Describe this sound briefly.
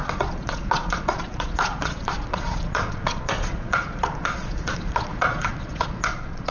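A metal spoon stirring a mayonnaise mixture in a stainless steel mixing bowl, making quick, irregular clinks and scrapes against the bowl.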